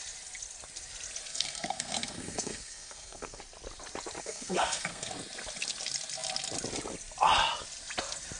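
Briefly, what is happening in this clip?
Kitchen faucet running steadily into a pot in the sink, with a person's short loud breaths and mouth sounds now and then as he leans over the tap, his mouth burning from a very hot chili chip.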